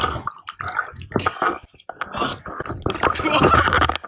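Sea water splashing, sloshing and gurgling right at the microphone at the water's surface, in irregular slaps.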